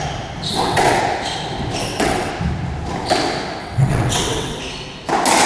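Squash rally: a racquet strikes the ball and the ball hits the court walls, about once a second, echoing in the hall, with sneakers squeaking on the wooden floor between shots. The loudest strike comes near the end.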